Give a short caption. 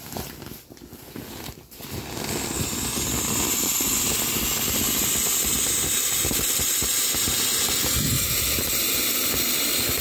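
Air hissing steadily out of an inflatable matte-vinyl toy's single valve while its chambers are pressed to deflate it, with crinkling and rubbing of the vinyl.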